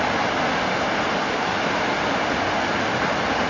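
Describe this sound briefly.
A hand pruning saw cutting through a tree branch in quick back-and-forth strokes.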